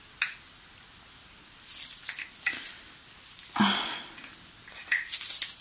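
Scattered light clicks and scrapes of pigment powder being stirred into epoxy resin that has turned thick, with the loudest scrape a little past the middle and a quick run of clicks near the end.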